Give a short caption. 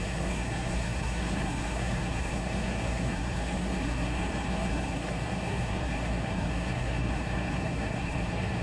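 Portable band sawmill running steadily, its small gas engine under load as the band blade saws through an oak log.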